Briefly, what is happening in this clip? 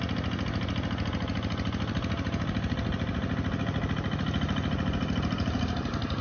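Single-cylinder diesel engines of Kubota two-wheel walking tractors running steadily while towing loaded trailers through mud. The pitch rises a little.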